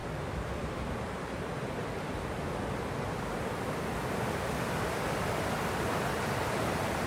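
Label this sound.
waterfall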